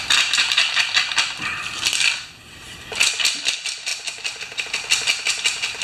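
Rapid clicking and clattering of a Pioneer Partner 500 chainsaw being shaken by hand to work solvent around its fuel tank. The rattling breaks off for about a second a little past the middle, then starts again.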